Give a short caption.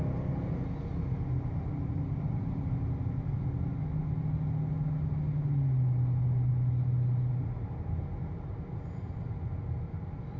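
Chrysler 300S's 5.7-litre Hemi V8, its resonators deleted and Magnaflow mufflers fitted, heard from inside the cabin under hard acceleration.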